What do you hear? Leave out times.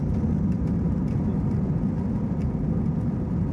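Airbus A321-200 jet engines spooling up to take-off thrust, heard inside the cabin from a seat over the wing.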